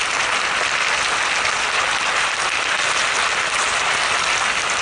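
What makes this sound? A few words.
frying food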